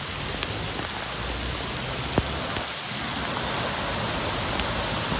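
Steady rain falling onto floodwater, with scattered sharp drop taps, the clearest about two seconds in.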